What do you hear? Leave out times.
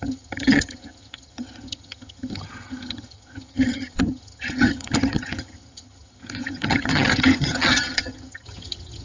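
Underwater knocking, rubbing and scraping against a speargun as a gloved hand grabs a speared octopus and handles the gun and shaft, in irregular bursts with a low hum.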